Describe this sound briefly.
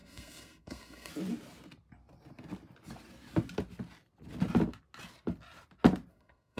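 Handling noise from a pair of sneakers being picked up and turned over on their cardboard shoebox: irregular soft knocks and scuffs.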